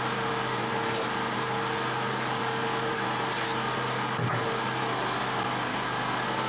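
Steady machine-like hum with faint scattered taps, and a single knock about four and a half seconds in; the sound drops out for an instant just after the start.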